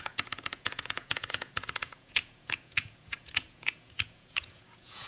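Custom mechanical keyboard with lubed and filmed L+F Nixie switches in a nylon plate, with GMK Yuru keycaps, being typed on: a quick run of keystrokes, then about eight single presses spaced out. Near the end comes a brief rustle and scrape as the board is handled.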